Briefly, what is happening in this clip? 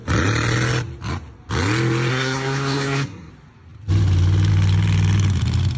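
Mega truck's big engine revving hard in repeated throttle bursts, the pitch climbing with each stab of the gas.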